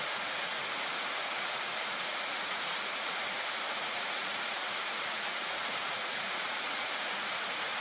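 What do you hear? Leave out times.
Heavy rain falling on a sheet-metal roof, a steady, even rush.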